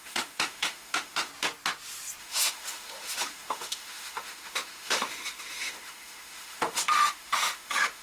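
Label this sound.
trowel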